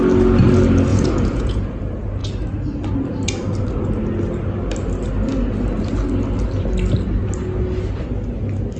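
Eating by hand: fingers mixing and squeezing soft rice and fish on a plate, and chewing, heard as scattered small wet clicks and smacks over a low steady hum.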